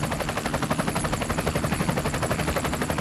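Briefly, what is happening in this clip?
Helicopter rotor chopping at a fast, even rate over a steady engine hum.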